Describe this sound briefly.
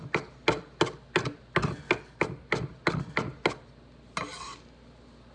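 Chef's knife chopping fresh parsley on a wooden cutting board.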